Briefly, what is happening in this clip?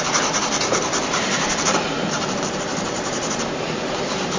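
Graphite pencil scratching steadily across drawing paper in quick shading strokes.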